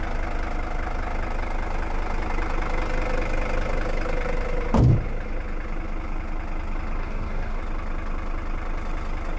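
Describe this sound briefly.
Mercedes-Benz W123 300TD's five-cylinder OM617 diesel engine idling steadily with an even pulsing beat, shortly after a cold first start following five months of standing.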